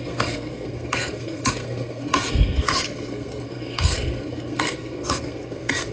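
A metal spoon stirs a thin sauce in an aluminium wok, knocking and scraping against the pan with irregular sharp clicks about once or twice a second. A steady low hum runs underneath.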